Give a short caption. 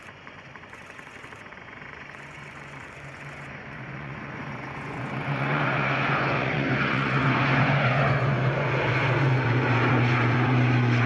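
Airbus A400M's turboprop engines and propellers.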